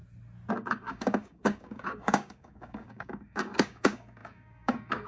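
Rapid, irregular plastic clicks and knocks from a screwdriver working at the plastic back housing of a battery wall clock to open the case.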